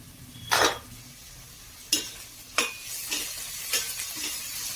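Chicken cooking in its own juices in a stainless steel pot, sizzling, while a metal spoon stirs it and knocks against the pot about five times, loudest about a second in. The sizzle grows stronger after about three seconds.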